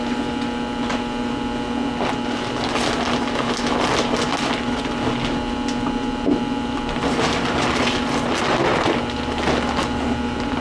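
Rustling and crinkling of a Scrubba wash bag, a roll-top dry bag, as clothes are stuffed into it and it is handled, loudest about eight and a half seconds in, over a steady electrical hum.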